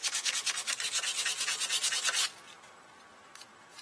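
Hand sanding with sandpaper on a small sanding pad against wood: quick, even back-and-forth scratchy strokes, several a second, that stop about two and a half seconds in. It is smoothing the wood filler in the tear-out around a plugged hole.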